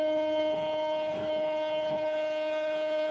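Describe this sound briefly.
Car horn held in one long, unbroken blast that starts suddenly, over the hiss of tyres on a wet road.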